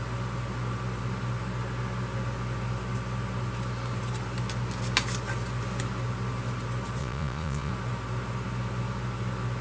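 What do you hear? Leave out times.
Steady low hum of a running machine or appliance, even in level throughout, with a few faint clicks of paper cards being handled.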